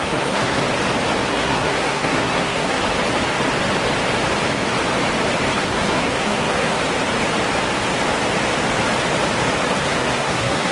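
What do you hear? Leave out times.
Narrow waterfall plunging into a rock pool, a steady, even rush of falling water.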